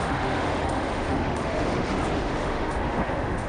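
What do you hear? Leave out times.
Steady city traffic noise with low wind rumble on the microphone, heard from a moving bicycle.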